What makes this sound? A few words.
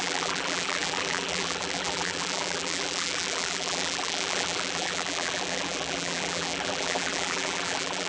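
hiss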